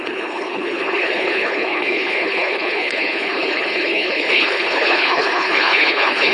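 Four-engine Airbus A380 jetliner on landing approach: steady jet engine noise with a high whine, growing louder as the aircraft comes closer.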